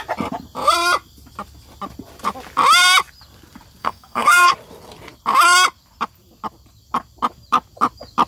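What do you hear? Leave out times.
Hen's egg-laying cackle.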